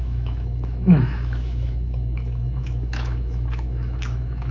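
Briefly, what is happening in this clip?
Close-miked chewing of a bite of glazed grilled eel: wet mouth clicks and smacks scattered throughout.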